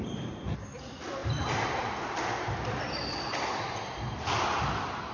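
Squash ball struck by rackets and smacking off the court walls in a rally, a sharp hit every second or so, echoing in the court. Court shoes squeak briefly on the hardwood floor and scuff as the players move.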